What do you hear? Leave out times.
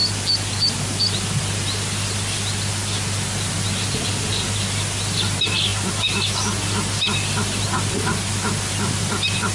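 Birds calling, most likely waterfowl.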